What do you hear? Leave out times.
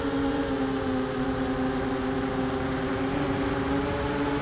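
Motors and propellers of a BadBird BB4 250-size FPV racing quadcopter, heard through its onboard camera.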